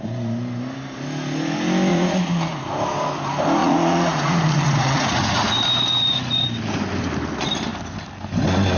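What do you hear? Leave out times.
Ford Escort Mk2 rally car's engine revving hard on a gravel stage. The engine climbs in pitch, drops off the throttle and picks up again several times.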